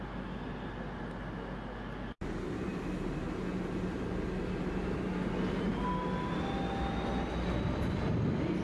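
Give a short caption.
Heavy freight train running past on the line.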